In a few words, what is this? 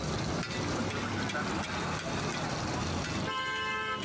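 street traffic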